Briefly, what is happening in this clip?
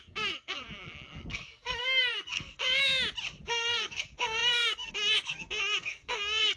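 Loud, high-pitched crying: short wails that rise and fall in pitch, one after another without a break, with quick catches of breath between them.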